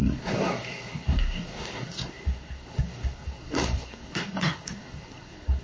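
Metal spoon stirring thick cornstarch-and-water oobleck in a glass bowl: dull thuds and soft scraping as the mixture stiffens, the loudest thud right at the start. A few sharp clicks of the spoon against the glass come past the middle.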